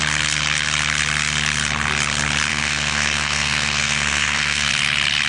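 Historic Avia B.H. propeller monoplane's piston engine running steadily as the plane lifts off and climbs away, a loud, even drone with the hiss of the propeller.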